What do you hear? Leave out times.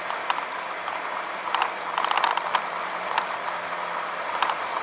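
Motorcycle engine running at low revs over cobblestones, with scattered sharp rattles and clatters from the bumpy paving.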